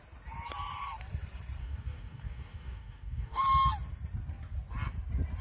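Chinese goose honking: three short honks, about half a second in, near the middle (the loudest) and at the end, over a low rumble.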